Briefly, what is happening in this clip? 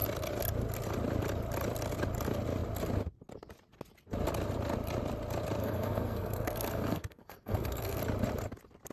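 Electric sewing machine stitching a single straight line around the edge of a napkin-and-fabric envelope.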